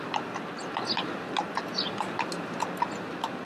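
Carriage horse's hooves clip-clopping at a walk on a paved road: sharp, separate hoofbeats, often in pairs, about three a second.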